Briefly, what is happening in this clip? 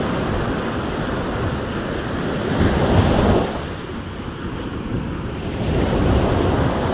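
Surf breaking on a sandy beach: a continuous wash of waves.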